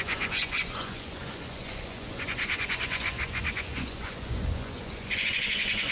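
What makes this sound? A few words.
animal call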